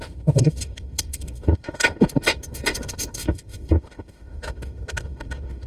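Metal hand tools clinking and knocking: a socket on its extension handled and tapped against metal, giving a run of irregular sharp clicks, loudest about one and a half to two and a half seconds in.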